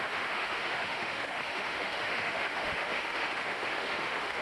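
Studio audience applauding and laughing, a steady dense clapping.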